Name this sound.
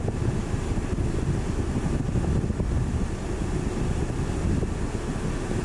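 wind noise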